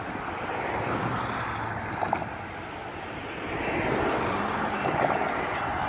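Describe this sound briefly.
Railroad crossing bell, a mechanical gong, clanging rapidly and steadily while the crossing is activated and the gates are down.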